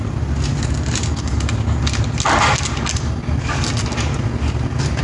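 Seasoning crumbled by hand over a plate: crackly rustling and small clicks, with a louder rustle about two and a half seconds in and another near the end, over a steady low hum.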